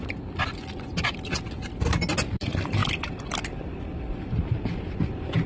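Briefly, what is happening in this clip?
A spoon clinking and scraping against a metal soup pot while the soup is stirred: irregular sharp clicks and knocks.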